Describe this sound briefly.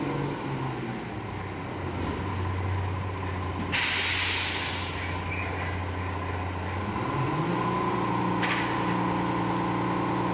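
Battle Motors LET2 garbage truck with a McNeilus rear-loader body pulling up, with one short, loud air-brake hiss as it stops.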